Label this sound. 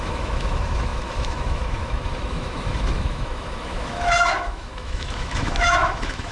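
bicycle brake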